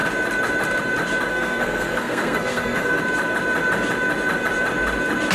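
Motorized grain mill running steadily, a constant motor whine under the rattle of grain being crushed. A single sharp hit sounds near the end.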